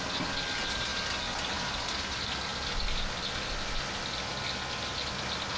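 Steady mechanical hum and hiss of running kitchen equipment, with light handling knocks as rice is scooped into a bowl. A dull low thump comes a little after two and a half seconds in.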